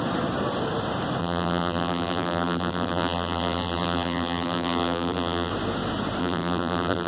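Steady road traffic noise, with vehicle engines running on a busy street.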